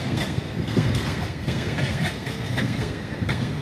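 Loaded flat wagons of a goods train rolling past: a steady low rumble of steel wheels on rail, with repeated clicks and clatter as the wheels pass over rail joints.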